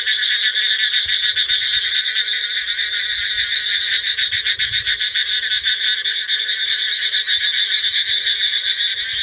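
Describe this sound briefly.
Dense chorus of many frogs calling together, a steady rapid pulsing trill without a break, typical of a monsoon breeding chorus.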